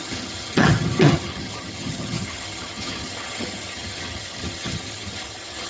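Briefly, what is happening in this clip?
Kefta and vegetable filling sizzling faintly in a frying pan.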